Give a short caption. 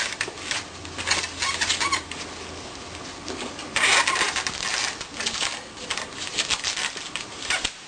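Handling noise from a ball-jointed doll being moved and posed on a satin cloth.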